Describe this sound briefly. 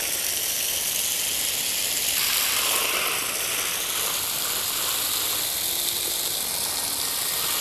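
Garden hose spraying a shower of water onto potted mountain hydrangea cuttings: a steady hiss and patter of water on leaves, soil and plastic pots. This is the first thorough watering of newly stuck cuttings.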